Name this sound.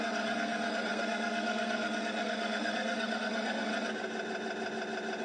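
dynamo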